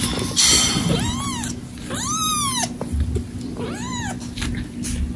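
Young kitten meowing four times, each meow rising then falling in pitch, about a second or so apart. To its owners it is calling for its mother's warmth and attention, not for food. A short scuffling burst comes about half a second in.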